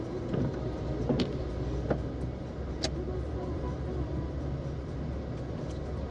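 Car driving along, a steady low engine and road rumble, with three sharp clicks between about one and three seconds in.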